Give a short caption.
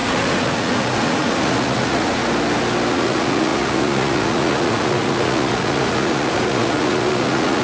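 The four Wright R-1820 Cyclone nine-cylinder radial engines of a B-17G running steadily in flight, propellers turning, heard from inside the fuselage as a loud, even drone with a hiss of rushing air.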